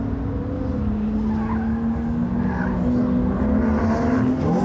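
A 2016 Porsche Boxster Spyder's 3.8-litre flat-six revving up and down as the car is driven hard through tight cone turns. It grows louder toward the end as the car approaches, with brief tyre squeals.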